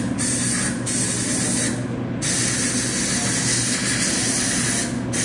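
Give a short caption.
Dental air-water syringe spraying into the mouth in about six hissing blasts.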